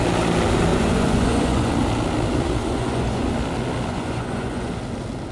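Large multirotor agricultural spray drone's propellers whirring in flight: a steady, broad rushing noise that fades away over the last two seconds.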